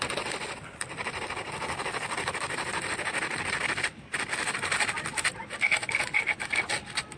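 Knife sawing through crisp deep-fried paneer spring rolls, a steady scratching of blade on crust, the blade scraping the metal plate beneath. There is a short break about three and a half seconds in, then a few sharper ticks and scrapes near the end.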